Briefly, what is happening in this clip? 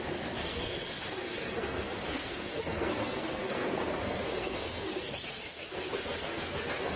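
Freight train of covered hopper cars rolling past at speed: a steady loud rumble and clatter of steel wheels on the rails, with faint high wheel squeal at times.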